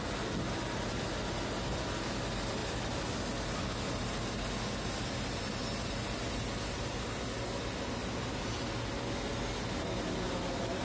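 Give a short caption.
Chiron FZ 15K S five-axis machining center running with a steady hum.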